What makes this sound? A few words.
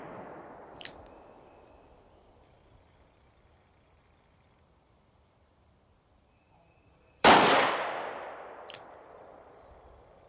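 revolver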